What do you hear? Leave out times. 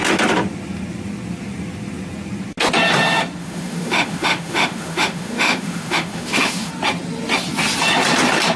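Home printers running: rapid clicking and whirring of the print mechanism and paper feed, in several short clips. The last clip has a steady low hum.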